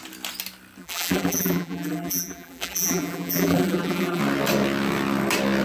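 Beyblade spinning tops in a plastic stadium. A sharp clack about a second in as the second top is launched is followed by a steady whirring hum from the two tops, with a few light clicks.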